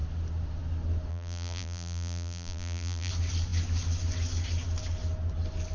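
Garden hose running water into a bucket: a steady hiss starts about one and a half seconds in and cuts off near the end, followed by a short last spurt.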